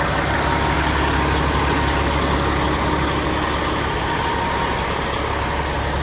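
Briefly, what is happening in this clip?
Semi truck's diesel engine running steadily, with a low, even drone.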